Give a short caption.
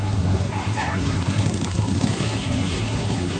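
Many motorcycle engines running together in a moving group ride, a steady low rumble.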